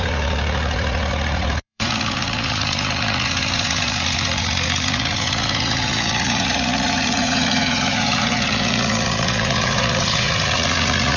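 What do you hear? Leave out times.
Massey Ferguson tractor's diesel engine running steadily under load while pulling field implements through dry soil.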